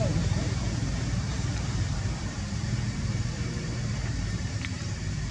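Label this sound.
vehicle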